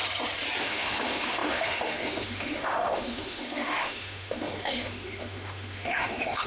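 Tomato paste and onion masala sizzling in hot oil in a non-stick kadai while a wooden spatula stirs and scrapes it around the pan. The sizzle dies down gradually, leaving a run of short spatula scrapes in the second half.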